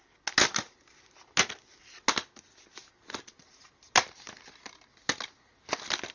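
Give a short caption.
Irregular sharp clicks and clacks of plastic DVD cases being handled and snapped open.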